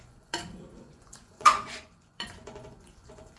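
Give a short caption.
Metal spoon stirring chicken curry in a stainless steel pan, clinking and knocking against the pan's sides.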